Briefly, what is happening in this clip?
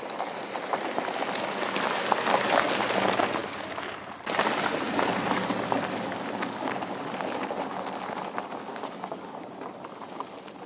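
Tyres crunching and crackling over loose gravel as a 2019 Porsche Cayenne Turbo drives a dirt track, its twin-turbo V8 running steadily underneath.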